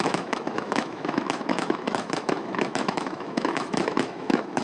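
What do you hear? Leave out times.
Fireworks display going off.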